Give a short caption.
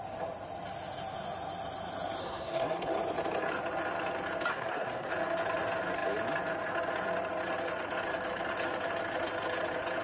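Bench drill press running steadily, its motor giving a constant hum, while a 4 mm twist bit drills holes in a square hollow steel tube.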